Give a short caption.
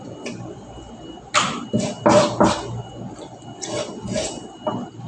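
Dishes and utensils knocking and clinking as they are washed by hand.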